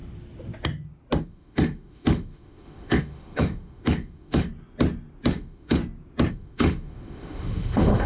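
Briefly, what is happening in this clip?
Hammer tapping a round steel wedge into the top of a wooden axe handle, metal striking metal.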